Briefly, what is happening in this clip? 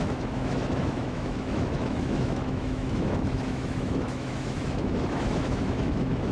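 Wind buffeting the microphone over rushing water and breaking chop, with a low, steady engine hum underneath from the motorboat carrying the camera.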